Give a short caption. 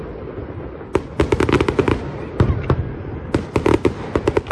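Fireworks display: aerial shells bursting in a rapid, irregular string of sharp bangs, many of them in tight clusters.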